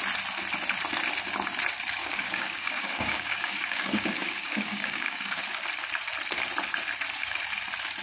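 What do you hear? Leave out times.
Chicken pieces deep-frying in a pot of hot oil: a steady, dense sizzle with a few sharp clicks and crackles.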